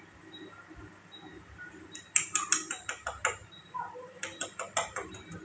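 A person making kissing clicks with the lips at a baby monkey: a quick run of short sharp clicks from about two seconds in, then another run with the strongest click near the end.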